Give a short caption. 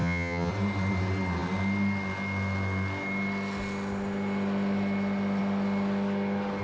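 Upright vacuum cleaner switched on.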